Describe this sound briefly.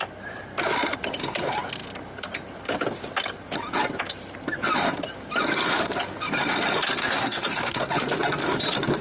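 Anchor chain being hauled aboard a sailboat's bow by windlass and by hand.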